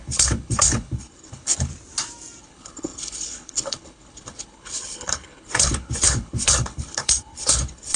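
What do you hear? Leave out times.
A hammer beating on a socket used as a drift to knock the wrist pin out of a snowmobile engine's piston. It starts as a few light taps.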